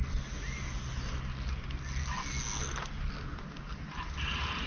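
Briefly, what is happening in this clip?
Fishing reel's ratcheting mechanism clicking steadily while a hooked carp is played on the line.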